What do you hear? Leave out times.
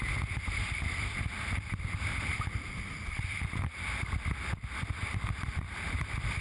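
Steady rushing wind buffeting the camera's microphone, mixed with the hiss and slap of water under a Fanatic Falcon slalom windsurf board planing at speed over chop.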